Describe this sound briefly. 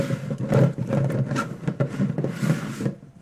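Giant 3D-printed PLA 2x2 Rubik's cube being turned quickly through a solve. Its large plastic pieces rub, scrape and knock together in irregular runs.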